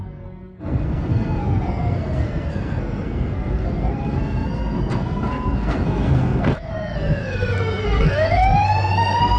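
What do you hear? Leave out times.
Emergency vehicle siren wailing.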